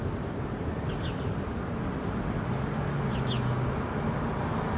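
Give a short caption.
Steady rumble of distant city traffic.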